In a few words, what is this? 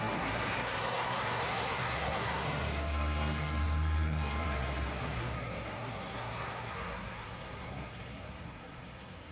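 fire engine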